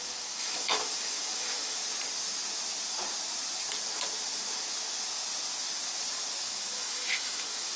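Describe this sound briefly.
Steady background hiss with a few faint, scattered clicks of steel suturing instruments, a needle holder and tweezers, handling suture thread on a plastic dental model.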